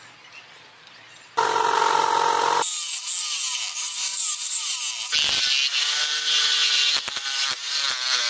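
Upside-down mounted jigsaw starting up about a second in and sawing through thin plywood, its motor pitch wavering as the blade follows a curved cut. It cuts off abruptly near the end.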